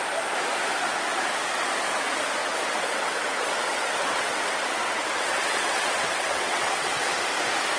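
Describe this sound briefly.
Waterfall falling into a rock pool, with water spilling over rock ledges: a steady rush of water, high and hissy, with little deep rumble.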